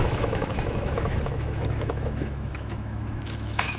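Golf cart engine running with a low steady hum, broken by a short sharp clatter at the very start and a louder one near the end.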